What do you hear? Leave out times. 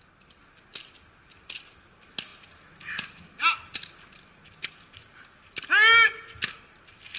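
Scattered sharp clicks and knocks.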